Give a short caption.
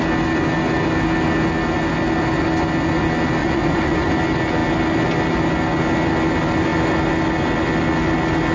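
Airbus A320-232 heard from inside the passenger cabin, its IAE V2500 engines running: an even, unbroken rush of noise with several steady hums held over it.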